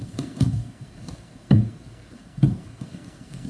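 A utensil stirring a crumbly corn starch and shampoo slime mixture in a plastic mixing bowl, scraping and knocking against the bowl at an irregular pace, with the loudest knocks about one and a half and two and a half seconds in.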